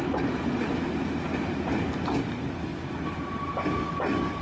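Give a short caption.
Former Hibiya Line electric commuter train pulling out and passing close by, wheels clacking over the rail joints.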